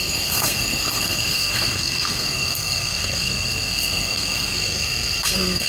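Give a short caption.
A steady night insect chorus: continuous high-pitched trilling at several pitches at once.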